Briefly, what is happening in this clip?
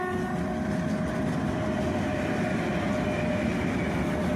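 4ES5K "Ermak" electric freight locomotive sounding its horn as it approaches and passes, the crew's greeting.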